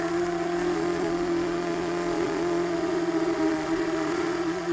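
Eachine Falcon 250 quadcopter's motors and propellers whining in flight, picked up by the onboard camera: a steady hum of several close tones over a rush of air, shifting a little in pitch now and then as the throttle changes.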